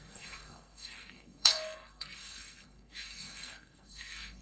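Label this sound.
hand kneading meat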